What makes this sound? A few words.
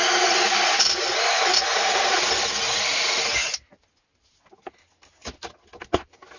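cordless drill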